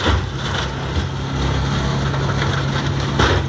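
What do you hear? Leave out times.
Tractor engine running steadily under load with a Maschio Tigre 230 flail mulcher shredding branches and stems.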